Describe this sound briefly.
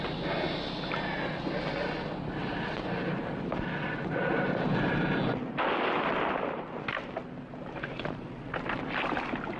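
Splashing and thrashing in shallow swamp water.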